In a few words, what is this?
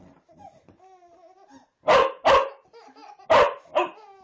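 dog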